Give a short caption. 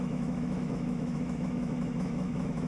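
Kawasaki Mach III three-cylinder two-stroke motorcycle engine idling steadily, on its first run after a rebuild with a new ignition fitted.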